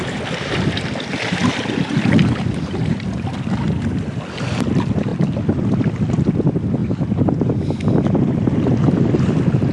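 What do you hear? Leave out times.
Wind buffeting the microphone, with small waves lapping against shoreline rocks.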